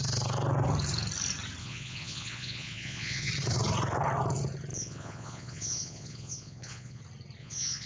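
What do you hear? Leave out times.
Birds chirping in short, high calls scattered throughout.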